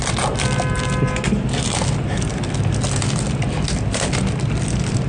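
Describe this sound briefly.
Plastic wrap crinkling and a cardboard blind box being handled, with scattered small clicks and taps.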